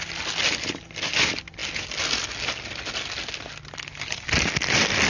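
Plastic bag crinkling and rustling as a new wheel hub assembly is unwrapped from it, loudest near the end.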